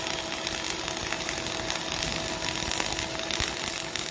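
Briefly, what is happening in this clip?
Flux-cored arc welding on carbon steel: a steady hissing crackle from the arc, with a faint steady hum beneath and a couple of sharp clicks.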